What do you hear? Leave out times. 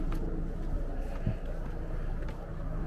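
Outdoor ambience of people on granite steps: faint voices around, a low steady hum, and a few light footsteps on the stone.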